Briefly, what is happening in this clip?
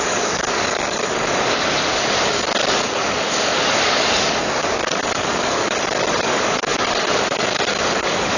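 Steady hiss of a gas torch heating a small copper strip.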